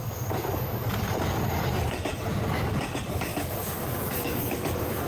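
A JR 211 series electric train passing close by: a steady rumble that builds over the first couple of seconds, with wheels clacking irregularly over the rail joints.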